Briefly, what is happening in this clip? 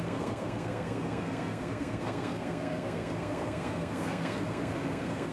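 Izuhakone Railway Sunzu Line electric train running steadily between stations, heard from inside the front car: a steady hum from the drive over the constant rumble of wheels on rails.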